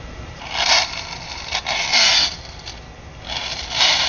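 Metal parts of a tinplate friction toy car's chassis and rear axle assembly being handled and fitted: three short, scraping rasps about a second apart.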